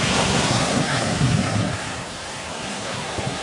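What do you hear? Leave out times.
Small waves breaking and washing up on a sandy beach.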